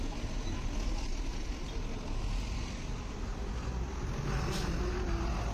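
Steady road traffic noise with a heavy low rumble, and one brief sharp sound about four and a half seconds in.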